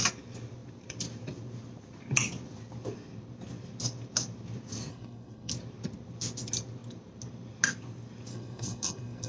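Eating a thick milkshake from a plastic dome-lidded cup: about a dozen scattered sharp clicks and mouth smacks at irregular intervals, over a faint steady hum.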